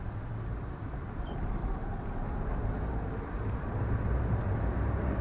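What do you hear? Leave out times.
Steady engine and road noise of a car being driven through town, heard from inside the cabin.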